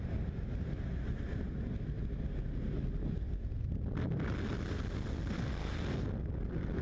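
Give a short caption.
Steady loud rumble of a jump plane's engine and wind rushing past its open door, buffeting the microphone.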